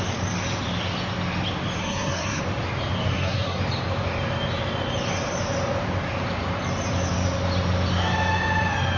埔里鎮水上巷2號, Puli Township - Chicken sounds
in the morning, Chicken sounds
Zoom H2n MS+XY